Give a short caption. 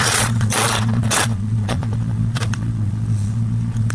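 LEGO pieces being handled: scattered light plastic clicks.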